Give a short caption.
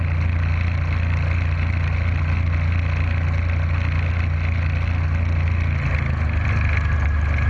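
Motorboat engine running steadily under way, over a constant rushing hiss.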